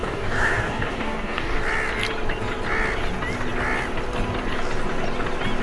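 A bird calling four times, about a second apart, over steady background noise.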